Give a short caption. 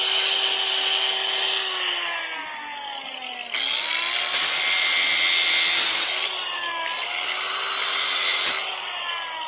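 Electric power sander sanding the tenons of timber stair treads, the motor whining steadily with gritty rasping that swells when pressed into the wood.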